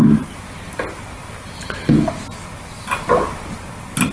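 Small square glass dropper bottles of acrylic ink being picked up and set down on a table, giving about five separate knocks and clinks spaced roughly a second apart. The loudest knock comes right at the start.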